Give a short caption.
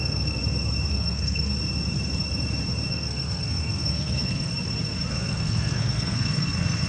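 A steady high-pitched whine that does not change, with a low rumble underneath and a few faint short squeaks here and there.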